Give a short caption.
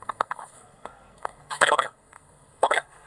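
A man drinking from a glass.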